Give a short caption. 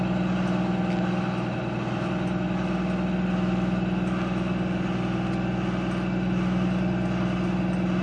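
Heavy haulage truck's diesel engine running steadily under load as it reverses slowly, pushing a long low-loader trailer, with a reversing beeper sounding at a regular pace.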